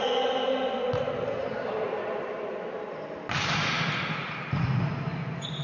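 Volleyballs being struck and bouncing on a court: three sharp smacks, the loudest about midway, over a background of players' voices.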